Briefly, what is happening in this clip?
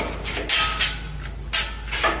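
Steel chain clanking and rattling against a steel frame as it is handled, in about eight sharp, irregular clanks.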